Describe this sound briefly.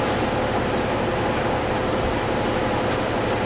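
Cummins ISL diesel engine of a 2005 New Flyer D40LF city bus, heard inside the passenger cabin.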